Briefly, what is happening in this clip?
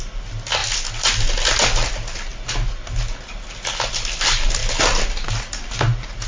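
Hockey trading cards being handled, flipped through and stacked, the card stock rustling and clicking in many short bursts. A low hum runs underneath.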